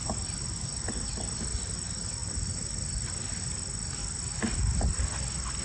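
A steady high insect trill over a quiet outdoor background, with a few light clicks and knocks from hive equipment being handled and a brief low rumble about four seconds in.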